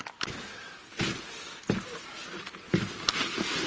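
Footsteps and handling noise: a handful of irregular sharp knocks and dull thuds over a low background rustle.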